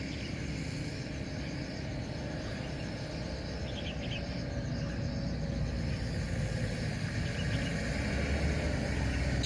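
A motor vehicle's engine running, a steady low rumble that grows louder over the last couple of seconds. Faint bird chirps come about four seconds in, and a brief sharp high sound comes just before the end.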